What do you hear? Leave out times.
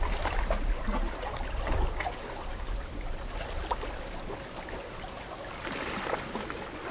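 Lake water lapping and splashing at the shore in a steady wash of small splashes.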